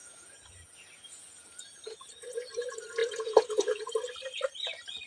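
Water poured from a bottle into a car's windscreen washer reservoir, glugging unevenly from about two seconds in until near the end.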